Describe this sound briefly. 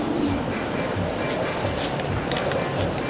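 Insects chirping outdoors.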